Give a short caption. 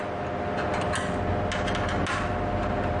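Metal clicks and clatter of a hex key working screws on an aluminium table-saw fence rail and of the loose rail pieces being handled, in several short clusters over a steady background hum.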